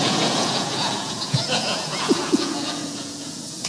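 A congregation laughing together, the laughter fading away over about three seconds.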